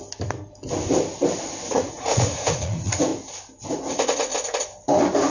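Clicks, knocks and rubbing from a USAMS tablet stand being handled as its ball joint is tilted and its locking knob turned, with one sharper knock about four and a half seconds in.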